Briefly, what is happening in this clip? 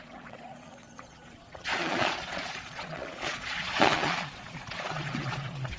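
Muddy water being scooped up and thrown out with a plastic bucket to bail a shallow stream channel dry.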